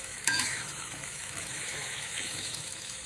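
Chopped tomatoes and chilies sizzling in a wok as a metal spatula stirs them, with one sharp clack of the spatula against the pan a little under half a second in.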